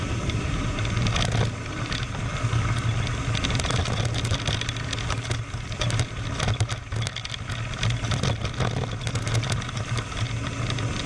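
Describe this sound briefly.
Wind rushing over a GoPro action camera's microphone as a mountain bike descends a loose gravel dirt trail, with a steady low rumble from the tyres and frequent rattling clicks and knocks from the bike jolting over rocks.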